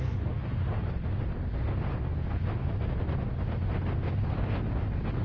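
Wind buffeting the microphone on a moving Harley-Davidson Electra Glide, over the steady low sound of its 1700cc-class V-twin engine running at riding speed.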